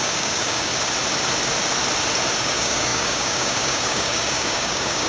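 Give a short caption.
Heavy thunderstorm downpour: rain falling steadily on tiled roofs and a flooded paved yard, a continuous even hiss.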